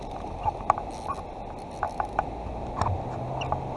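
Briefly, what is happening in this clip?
Steady rush of the river flowing below, with scattered light clicks from the spinning rod and reel being handled.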